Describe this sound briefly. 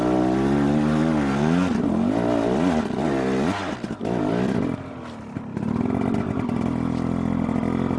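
Enduro dirt bike engine revving hard again and again, its pitch sweeping up and down as it is worked along a rough trail.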